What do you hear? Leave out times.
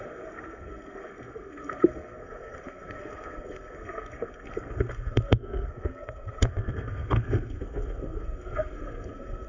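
Underwater sound picked up by the camera.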